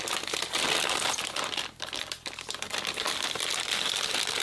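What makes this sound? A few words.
plastic bag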